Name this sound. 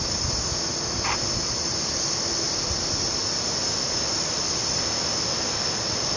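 model steam locomotive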